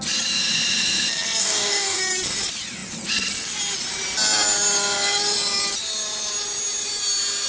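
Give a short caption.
Power tool cutting metal.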